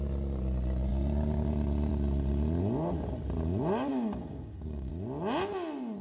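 BMW S1000RR's flat-plane inline-four engine idling steadily, then blipped three times so the revs rise and fall sharply, the last two blips going highest. Its even, evenly spaced firing note comes from the flat-plane crank, which fires a cylinder every 180 degrees.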